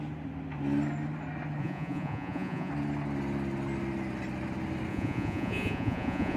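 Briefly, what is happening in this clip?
Heavy diesel engine of earthmoving machinery working hard.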